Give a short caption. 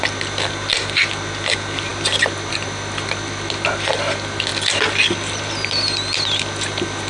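Kitchen knife working on the head of an African sharptooth catfish: irregular clicks, crunches and short scrapes of the blade against jaw and skull bone as the head is opened up. A steady low hum runs underneath.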